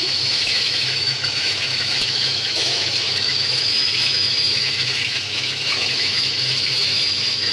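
Popcorn seasoning machine's spray nozzle hissing steadily as it sprays a fine mist of seasoning into the rotating stainless-steel drum, over the low hum of the drive.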